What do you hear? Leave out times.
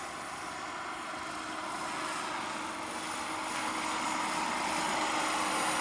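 Turbine-powered scale model Bell 206 JetRanger helicopter in flight: the small gas turbine's steady whine over the rushing of its 3.3 m main rotor.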